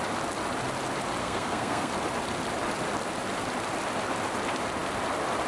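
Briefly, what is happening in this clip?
Heavy downpour: rain pouring steadily onto a paved street and splashing into standing water.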